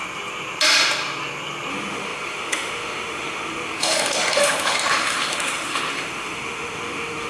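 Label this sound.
pouring water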